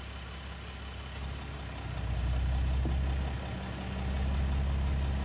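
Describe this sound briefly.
2021 Jeep Wrangler JL's 3.0-litre EcoDiesel V6 turbodiesel cold-starting through a straight pipe in place of the muffler.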